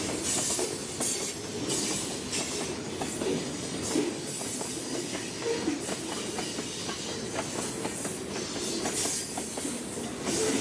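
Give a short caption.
Freight train cars rolling past, steel wheels clicking over the rail joints in an uneven run, with some squeal from the wheels on the rails.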